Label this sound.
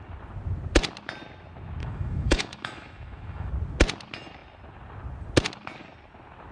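rifle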